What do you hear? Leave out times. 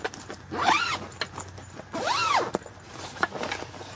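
Wooden slats of a roll-up camp table clattering and knocking as they are handled and unrolled, with sharp clicks and taps throughout.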